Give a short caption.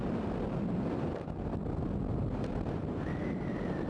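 Heavy wind buffeting on the camera microphone at high speed, over the steady running of a Yamaha Factor 150 motorcycle's single-cylinder engine at full throttle.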